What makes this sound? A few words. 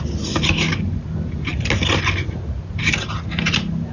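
photo card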